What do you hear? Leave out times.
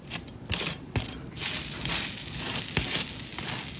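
A table knife scraping across crisp toast, spreading butter in a series of short, irregular strokes.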